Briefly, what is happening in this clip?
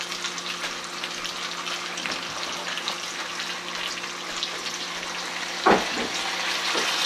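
Food sizzling and frying in a pan.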